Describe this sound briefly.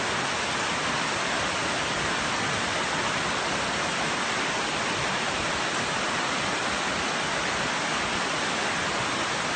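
Shallow river rushing over rocks and boulders in rapids: a steady, unbroken rush of water.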